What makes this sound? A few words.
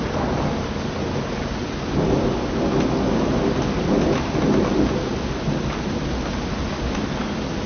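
thunderstorm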